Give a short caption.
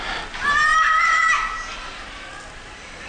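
A girl softball fielder's big cry from first base.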